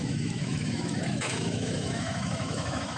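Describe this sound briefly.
Motorcycle engine running steadily at low revs.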